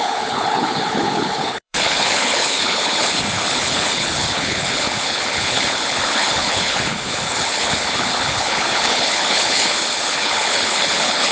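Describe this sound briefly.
LMS Jubilee Class steam locomotive rolling past slowly, its wheels giving intermittent high squeals over uneven clanking on the rails.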